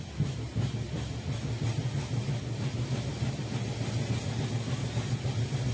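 Drums played in a fast, steady rhythm, loud, with the weight in the low beats.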